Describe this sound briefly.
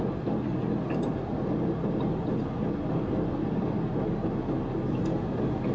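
Steady low hum of a car running, heard inside its closed cabin, with a couple of faint clicks.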